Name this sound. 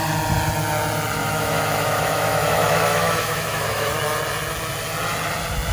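drone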